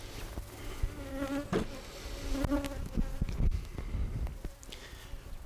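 Honeybees buzzing close past the microphone, a steady hum that swells and fades twice in the first half, with a few soft knocks and low rumbles around the middle.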